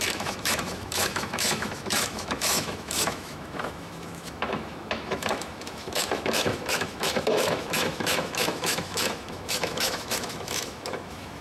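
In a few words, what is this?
ratchet wrench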